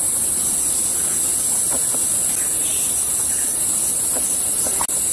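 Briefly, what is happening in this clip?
Steady high-pitched insect chorus of tropical rainforest.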